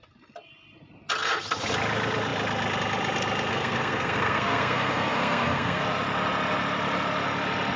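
Farm tractor engine starting about a second in, then running steadily and loudly.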